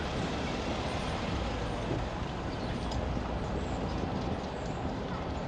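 Street traffic noise: a car driving past close by on brick pavement, a steady low rumble of engine and tyres.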